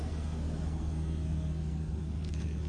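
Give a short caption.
Isuzu cab-over Nitehawk sweeper truck running steadily while sweeping, a loud low engine drone with occasional sharp clicks.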